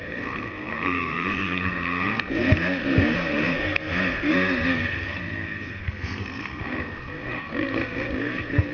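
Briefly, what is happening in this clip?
Dirt bike engine running hard, its pitch rising and falling over and over as it revs and shifts on a motocross track. Wind and dirt noise run underneath, with a few sharp knocks.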